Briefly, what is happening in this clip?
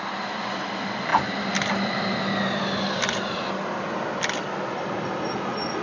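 Yellow low-floor tram pulling in to the platform and slowing.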